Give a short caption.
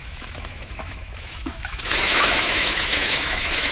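Scattered rustling and light knocks as live fish are dropped and handled into a woven bamboo basket.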